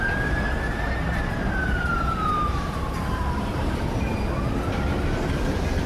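An emergency vehicle's siren in a slow wail: it rises, falls slowly, and starts rising again about four and a half seconds in, over a steady rumble of city road traffic.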